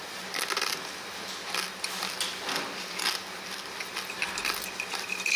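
Tableware clattering at a table: a quick run of clicks and clinks about half a second in, scattered light taps, and a short ringing clink near the end.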